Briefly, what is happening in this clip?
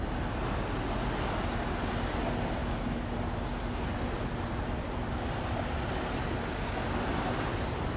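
Steady wash of sea water against the shore, with wind blowing across the microphone.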